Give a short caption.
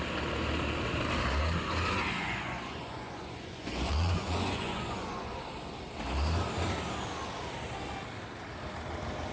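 Heavy tipper truck's diesel engine revving up and down a few times as the truck pulls away slowly, with pitch glides falling as the revs drop.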